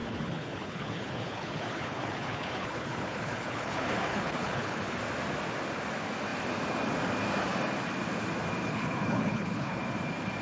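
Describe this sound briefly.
Jet engines of a four-engined Airbus A340 on low final approach, a steady rushing roar.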